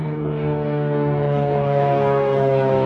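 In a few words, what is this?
propeller plane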